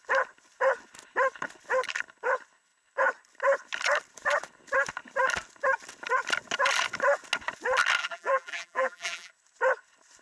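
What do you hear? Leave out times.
Jämthund (Swedish elkhound) bay-barking at a moose (ståndskall), recorded up close from a camera on the dog's own harness.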